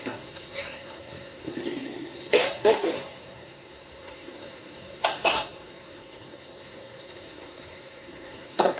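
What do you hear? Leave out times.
Tomato-and-onion korma simmering and bubbling in a pot while leftover chicken masala is scraped into it, with a spoon clattering against the dish and pot a few times.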